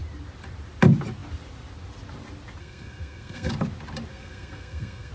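A loud dull thump about half a second in, then softer knocks around three and a half seconds in, over a low steady hum.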